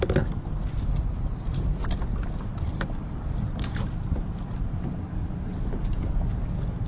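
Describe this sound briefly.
Wind rumbling on an action camera's microphone with choppy water lapping against a plastic fishing kayak.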